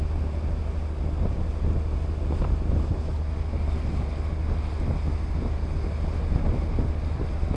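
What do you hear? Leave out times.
Boat engine running steadily as a low, even hum, with wind buffeting the microphone and water rushing past the hull.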